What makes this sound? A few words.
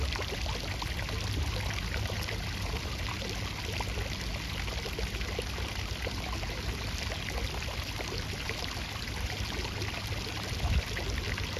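water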